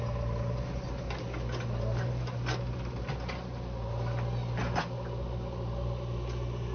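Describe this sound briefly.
Diesel engines of a JCB backhoe loader and a farm tractor running steadily.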